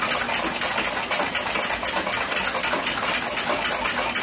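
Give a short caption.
A clock ticking steadily at a fast, even rate.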